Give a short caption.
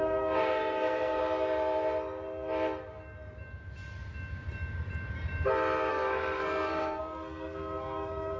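Amtrak GE Genesis diesel locomotive sounding its chime horn in the grade-crossing pattern.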